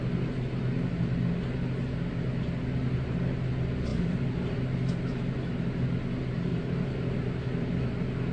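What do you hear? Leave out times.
A steady low machine hum with a few faint ticks.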